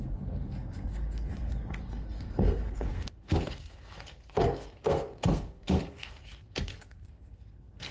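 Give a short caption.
Silicone pastry brush rubbing butter into the cups of a metal tigre mold pan.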